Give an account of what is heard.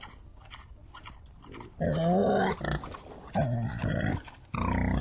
Pig Chewing And Grunting 01
Some pigs eating and then grunting.
animal, chomp, crunch, munching, pigs, swine